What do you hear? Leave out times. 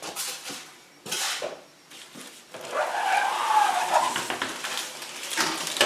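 Cardboard box and plastic packaging being handled as a boxed RC truck is pulled out: rustling and scraping.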